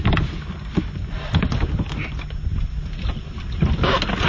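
A crab hoop net being hauled up by its rope and swung aboard a small folding boat. Steady wind rumble on the microphone carries scattered knocks from the rope and net, with a louder clatter about four seconds in as the net comes over the side into the hull.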